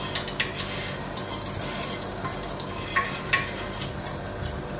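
Silicone spatula scraping and tapping inside a non-stick frying pan as leftover caramel is scraped out: faint scrapes with a dozen or so light, irregular clicks.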